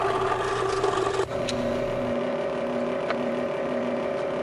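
Scroll saw running with a steady motor hum while it cuts a laminated hardwood block; the hum shifts in pitch about one and a half seconds in.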